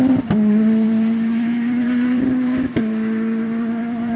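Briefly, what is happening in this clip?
Rally car engine held at high revs flat out, its note climbing slowly.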